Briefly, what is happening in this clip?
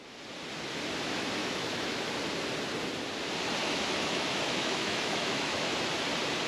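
Creek waterfall spilling over a low dam.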